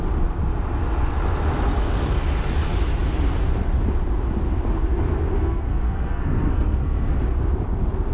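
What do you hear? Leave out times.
Steady road noise of a car driving: a low rumble of tyres on the road with wind on the microphone.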